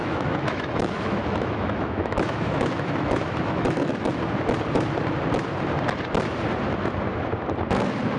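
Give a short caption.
Daytime fireworks barrage.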